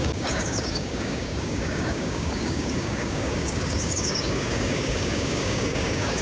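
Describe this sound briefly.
Steady outdoor noise, an even rushing hiss.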